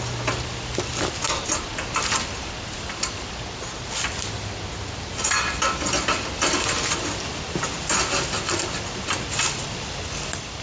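Metal treestand ladder sections clinking and clanking against each other as they are shifted by hand into alignment: irregular light metal knocks, with a louder clank near the end.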